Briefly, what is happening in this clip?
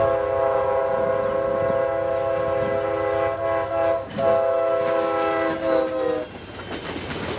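Amtrak Silver Star passenger train at a grade crossing.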